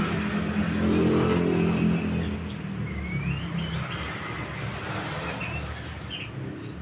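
A motor vehicle passing by, its engine swelling to a peak about one and a half seconds in and then fading away. Birds chirp briefly in the second half.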